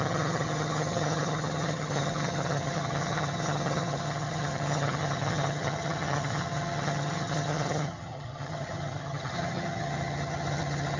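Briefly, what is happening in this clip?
Mud truck engine running loud and steady at high revs.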